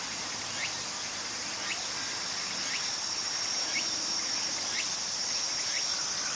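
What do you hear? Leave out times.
Steady high-pitched insect chorus of singing crickets.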